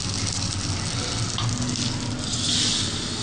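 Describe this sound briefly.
Salmon fillets sizzling in a hot square nonstick pan, a steady frying hiss.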